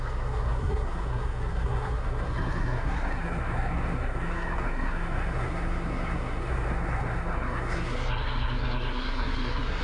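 A 1975 Peterbilt 359's diesel engine idling steadily, heard from inside the cab.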